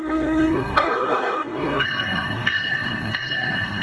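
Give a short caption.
NJ Transit commuter train sounding its horn in two blasts.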